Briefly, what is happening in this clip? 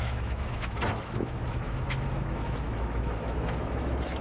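Jeep Wagoneer engine idling with a steady low rumble. A few sharp knocks sound over it.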